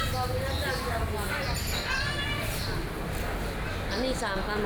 Sanfeng Central St., Kaohsiung City - Shopping Street
Traditional goods and food shopping street, Traffic Sound
Kaohsiung City, Taiwan, 16 May 2014